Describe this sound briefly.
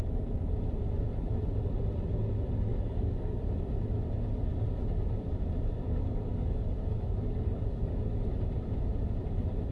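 New Holland TX66 combine harvester running steadily while cutting wheat, heard from inside the cab: a constant low rumble of the diesel engine and threshing machinery.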